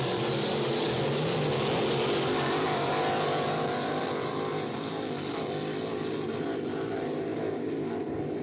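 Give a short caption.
Racing hydroplanes running at full speed on open water.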